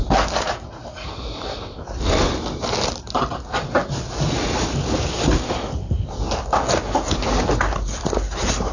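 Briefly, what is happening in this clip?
Cardboard boxes and plastic wrapping handled and opened by hand: irregular crinkling, rustling and tearing.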